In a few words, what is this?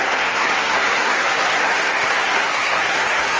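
applause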